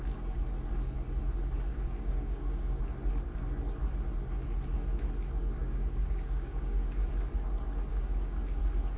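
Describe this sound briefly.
Car driving along a paved road: a steady low rumble of engine and tyres.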